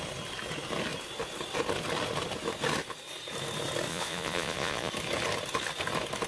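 Bluesky electric hand mixer running faintly, its beaters churning creamed butter and sugar in the bowl. The sound dips briefly about three seconds in, then carries on steadily.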